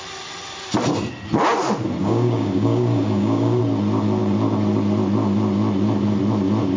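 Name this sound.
race car engine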